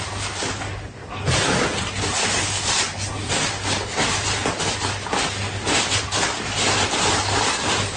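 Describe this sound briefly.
Close-miked eating sounds: a man chewing mouthfuls of garlic fried rice and beef pares eaten by hand, with many short wet smacks of lips and fingers.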